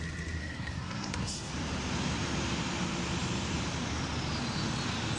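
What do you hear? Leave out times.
City street traffic: motor vehicles running, with frequent sharp clicks and rattles through the first two-thirds.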